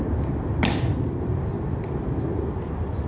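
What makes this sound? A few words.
heel clicks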